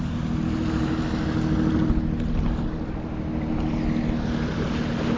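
A motor running with a steady low hum, under wind noise on the microphone.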